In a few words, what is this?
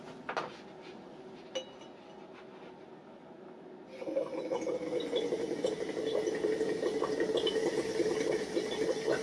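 gas bubbling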